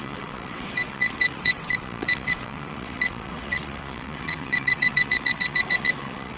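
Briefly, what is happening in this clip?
Handheld metal-detecting pinpointer beeping as it is probed around in a dug hole: short single beeps.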